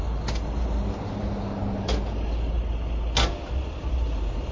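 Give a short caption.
Street traffic: a road vehicle's engine rumbling low and steady.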